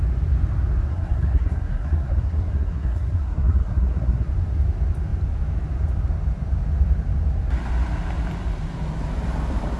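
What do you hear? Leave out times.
A steady, low rumbling drone from the night sky, which the person who recorded it likens to a jet hovering around the house.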